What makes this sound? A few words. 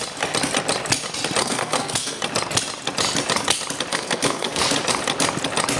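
model engine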